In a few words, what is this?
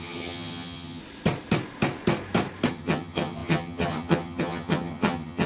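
motorcycle fork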